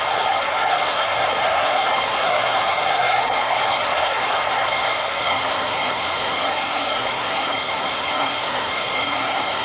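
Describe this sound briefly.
Tevo Tarantula 3D printer idling with nothing printing: its cooling fans whir steadily, with a few steady whining tones over the rush of air.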